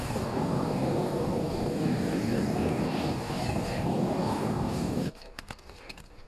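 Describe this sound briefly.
Propane roofing torch running with a steady rushing noise, its flame heating and melting the bitumen of torch-down membrane along the base of an AC unit.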